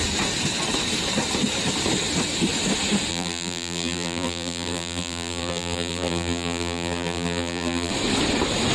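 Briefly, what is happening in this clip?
A steam locomotive hissing steam, with some clatter of rolling stock.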